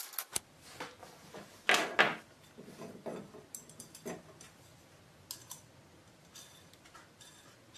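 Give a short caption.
Dense, irregular clicking and ticking as a steel strip is bent in a homemade press brake, its hydraulic bottle jack pumped by hand.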